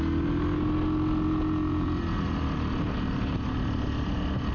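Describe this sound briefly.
Suzuki KingQuad 750 ATV's single-cylinder engine running steadily while riding.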